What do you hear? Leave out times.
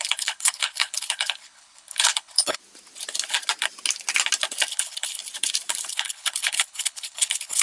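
Crunchy slime of small beads bound with glue crackling and clicking in quick, irregular pops as it is stirred with a spatula and kneaded by hand in a plastic bowl.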